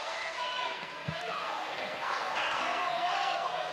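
Indistinct voices and murmur in a gymnasium, with a basketball thudding on the hardwood floor about a second in.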